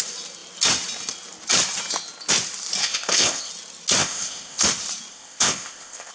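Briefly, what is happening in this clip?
A long-handled garden tool chopping down into dry garden waste in a wooden compost box.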